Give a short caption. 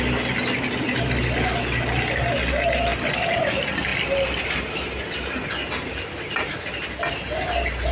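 Aquarium water trickling and splashing as a swing-arm hydrometer is dipped into a saltwater tank and fills.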